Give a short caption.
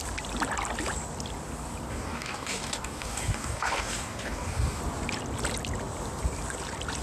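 Kayak paddle dipping and pulling through calm water, with irregular splashes and drips from the blade, over a low rumble.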